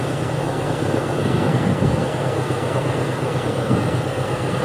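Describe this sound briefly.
Two CC206 diesel-electric locomotives approaching at the head of a train, their engine drone growing steadily louder.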